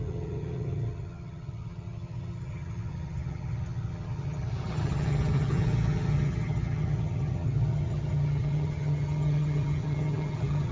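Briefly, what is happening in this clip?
Mack DM truck's diesel engine pulling through the gears, heard from inside the cab: the engine note climbs in each gear and drops at each gear change.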